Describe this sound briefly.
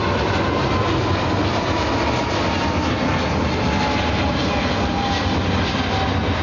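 Jet airliner passing close by, its engines loud throughout, with a thin whine that slowly falls in pitch as it goes past.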